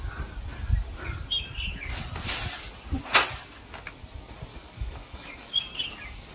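A straw broom swishing through the air, with one sharp smack about three seconds in. Brief high chirps come twice.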